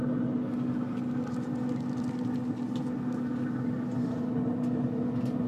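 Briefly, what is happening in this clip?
Traeger pellet grill running with a steady electric hum, one strong pitch with overtones, from its fan, at cooking temperature. A few light clicks sound as the steaks are laid on the metal grate.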